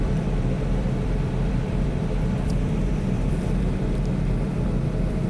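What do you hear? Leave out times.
Boat engine running steadily under way, heard from on board as an even low drone.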